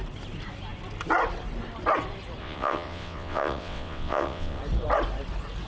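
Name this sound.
dog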